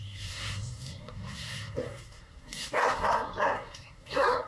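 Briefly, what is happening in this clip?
A dog barking.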